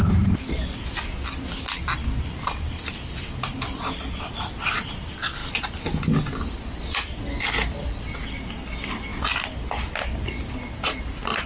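Small parts of a 3D-printed turntable clicking and tapping as red plastic pieces are fitted into its base among hex nuts and bolts, in scattered sharp clicks that come more often near the end. A louder steady sound cuts off abruptly about half a second in.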